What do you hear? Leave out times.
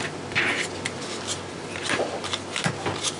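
Yu-Gi-Oh! trading cards being handled and laid out on a table: soft slides and light taps at irregular intervals.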